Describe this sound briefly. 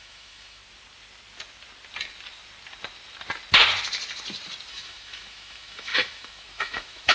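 St. Bernard dog barking several times.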